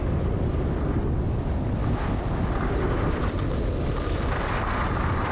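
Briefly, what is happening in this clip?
Heavy wind rumble on the microphone during a downhill ski run.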